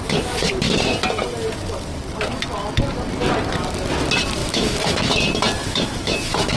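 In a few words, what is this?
wok stir-frying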